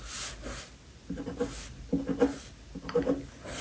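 A pen writing on paper: faint, short scratching strokes in several quick clusters as small characters and lines are drawn.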